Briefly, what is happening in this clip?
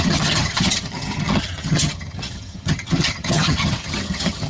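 Rotten wooden cabin cabinet unit creaking, cracking and scraping as it is pulled down off the wall, in a series of short loud bursts.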